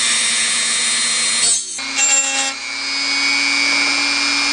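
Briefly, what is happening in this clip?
Dremel rotary tool running at high speed with a small grinding stone dressing the teeth of a hole saw.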